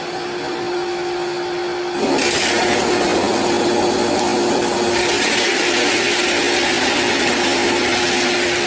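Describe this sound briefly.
A machine running with a steady hum, with louder surges of hissing noise now and then.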